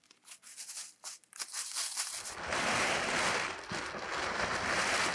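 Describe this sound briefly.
Scattered light crunching in dry leaf litter.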